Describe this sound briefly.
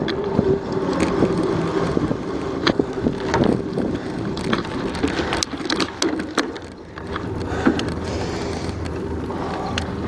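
Bicycle rolling along a paved road: a steady rolling rumble and rattle.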